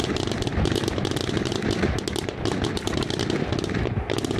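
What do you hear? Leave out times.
Daytime aerial fireworks: a rapid, dense barrage of bangs and crackling reports.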